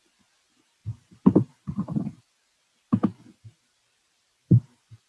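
Keyboard and desk taps picked up through a video-call microphone: short, soft knocks in a few small clusters, with dead silence between them.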